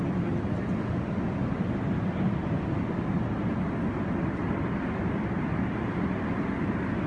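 Cabin noise inside an Airbus A380 airliner in flight: a steady, low-pitched rushing noise of airflow and engines, with no change in level.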